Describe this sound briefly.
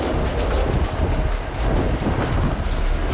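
Steady low rumble of city street traffic mixed with wind buffeting the microphone.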